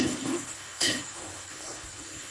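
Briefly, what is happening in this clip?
Steel spoon clinking, knocking and scraping in an aluminium cooking pot as spice powders and onion paste are stirred together with liquid, with some sloshing and a few heavier knocks of the pot.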